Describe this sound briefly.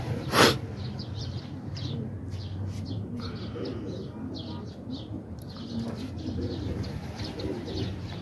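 Domestic pigeons' wings flapping as the flock is put up to fly, with some cooing.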